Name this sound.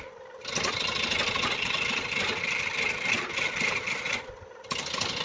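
power tool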